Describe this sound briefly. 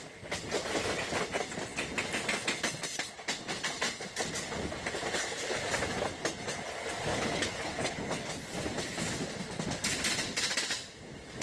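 Indian Railways express passenger train running on the track, heard from on board: a steady, loud clatter and rattle of the coach wheels over the rails.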